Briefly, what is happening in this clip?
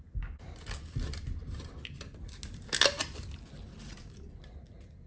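Handling noises: irregular clicks, taps and rustling as a radio receiver and its wires are fitted onto a metal-plate RC motorcycle frame.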